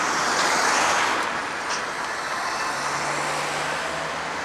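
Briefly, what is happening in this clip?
Road traffic going past.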